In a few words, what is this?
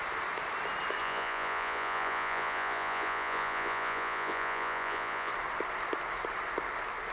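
applause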